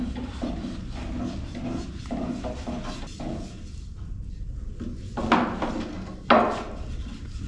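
Long thin wooden rolling pins rolling out tiri bread dough on round wooden boards: a steady run of short rolling and rubbing strokes with light wooden knocks, and two sharp, louder wooden knocks about five and a half and six and a half seconds in.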